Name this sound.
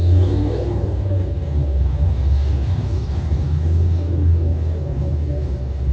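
car exhaust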